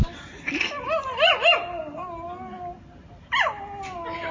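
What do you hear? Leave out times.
A small dog whining. First comes a run of short, wavering whimpers.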